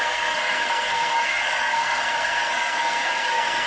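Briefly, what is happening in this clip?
Milling machine spindle running steadily with a steady whine.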